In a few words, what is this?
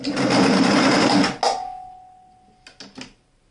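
sewing machine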